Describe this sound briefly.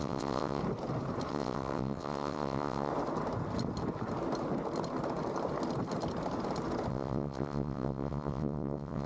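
Wind noise on the microphone and tyres rolling over a rocky trail as a motor-assisted bike descends, with frequent small clicks and rattles from stones and the bike.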